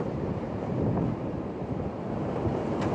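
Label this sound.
wind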